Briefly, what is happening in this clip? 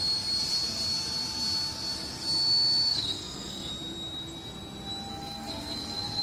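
70 mm electric ducted fan of a radio-controlled MiG-15 jet model whining in flight. Its high pitch steps down and back up with throttle changes.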